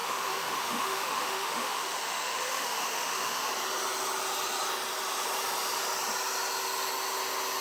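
CNC router spindle running steadily with a constant whine. Near the end a tone rises and then falls as the machine's axis motors speed up and slow down, moving the gantry.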